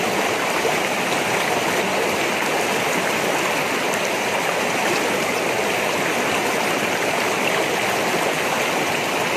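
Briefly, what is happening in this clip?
Shallow rocky stream running over boulders in small rapids: a steady rushing of water.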